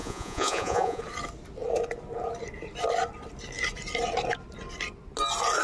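A spatula stirring and scraping wet curry masala in a metal kadai, in a series of separate strokes about once a second. Near the end comes a louder clatter of the spatula against the pan.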